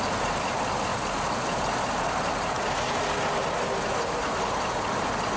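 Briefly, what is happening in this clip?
Steady road traffic noise from passing vehicles.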